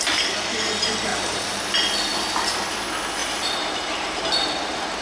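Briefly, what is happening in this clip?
Dark glass bottles clinking against each other and the guide rails as they ride the conveyor of an automatic four-head gear pump filling line, over the steady running noise of the machine.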